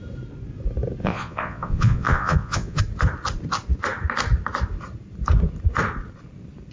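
Kitchen knife chopping vegetables on a cutting board: a run of quick, sharp knocks, about four a second. It starts about half a second in and stops about five and a half seconds in.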